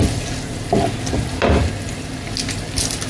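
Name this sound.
spatula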